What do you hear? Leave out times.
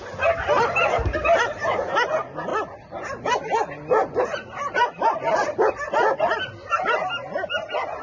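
Several dogs barking and yelping at once, the short calls overlapping without a break.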